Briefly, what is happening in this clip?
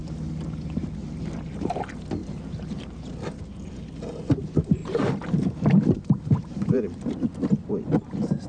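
Shovels digging into packed soil at a grave.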